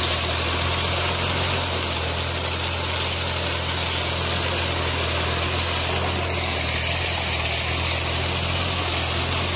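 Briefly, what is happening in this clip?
Kubota B2420 compact tractor's diesel engine running steadily under load, driving a rotary mulcher that shreds dry sugarcane leaves with a steady hiss of chopped debris.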